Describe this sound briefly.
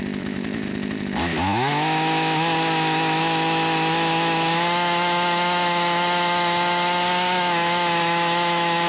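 Fuxtec FX-KS262 62 cc two-stroke chainsaw engine idling.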